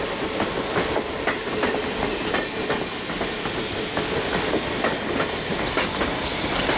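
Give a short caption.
Passenger cars of a steam excursion train rolling past close by, their wheels clicking over the rail joints.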